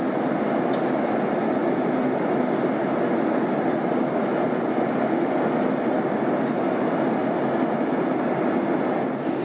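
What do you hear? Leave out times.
Steady rumbling cabin noise of a jet airliner in cruise, engine and airflow noise heard from inside the cabin.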